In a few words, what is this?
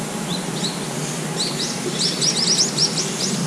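bird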